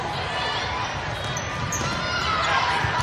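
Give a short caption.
Volleyball being played in a large, echoing hall.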